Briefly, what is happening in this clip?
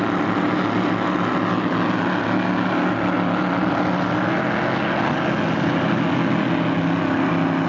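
Grand Prix hydroplane racing engines.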